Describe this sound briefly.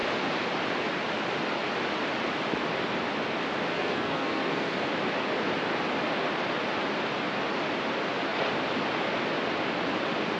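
Ocean surf on a beach.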